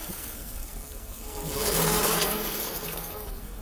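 Buzzing of a swarm of flying insects, swelling to its loudest about two seconds in and then fading, with a low hum beneath it.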